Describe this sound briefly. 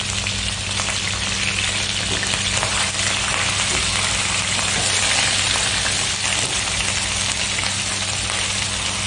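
Tilapia pieces shallow-frying in hot oil in a nonstick wok, a steady sizzle.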